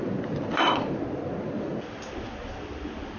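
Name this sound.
gas stove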